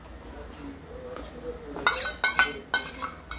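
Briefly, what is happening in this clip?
Metal spoon clinking and scraping against a small stainless steel bowl while someone sips from it.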